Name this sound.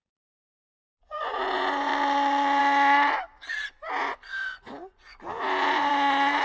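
sheep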